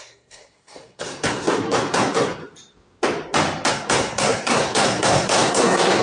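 Hand hammer striking rapidly, about four blows a second, driving nails into wooden trim at the foot of a wall panel. Six or so blows, a short pause, then about a dozen more that grow louder.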